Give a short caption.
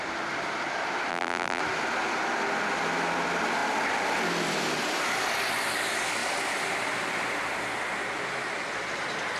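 Street traffic: engines running and vehicles passing one after another, their tyre and engine noise swelling and fading several times.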